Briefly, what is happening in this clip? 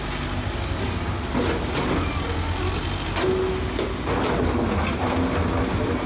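Diesel engine of an old dump truck loaded with quarry stone running steadily as it drives slowly over rough ground, with the steel tipper body and its load of rock clanking and knocking at irregular moments.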